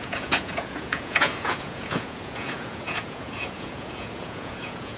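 Light, irregular metallic clicks and rubbing as a steel muzzle brake is handled and offered up by hand to the threaded muzzle of an AR-15 pistol barrel.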